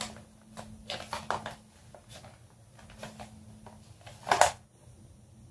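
A sheet of paper rustling and crinkling as hands press and smooth it over a face coated in wet paint, in short irregular bursts. The loudest rustle comes about four and a half seconds in as the sheet comes off the face, and the rest is quiet.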